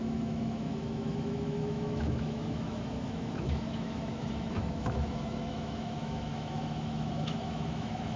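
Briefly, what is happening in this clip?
Kawasaki C151 metro train's traction motors whining over a steady running rumble, the whine climbing in pitch as the train pulls away and accelerates.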